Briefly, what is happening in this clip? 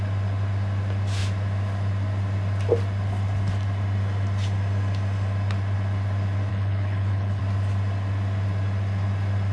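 A steady low hum, with a few sharp taps of a knife blade on a wooden cutting board as vegetables are cut.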